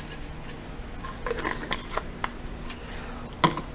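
Crushed red pepper flakes shaken from a spice jar with a sifter lid, making a run of quick, irregular rattling ticks, with one sharper click near the end.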